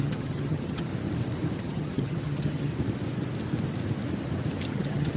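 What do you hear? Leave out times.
Crackling wood fire in a fireplace: a steady low rumble with many small sharp pops and crackles throughout.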